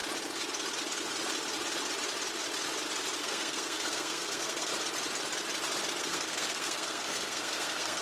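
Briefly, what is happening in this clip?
Pratt & Whitney R-2800 radial piston engine of a Douglas A-26B Invader running steadily on a ground run, an even, unbroken engine note.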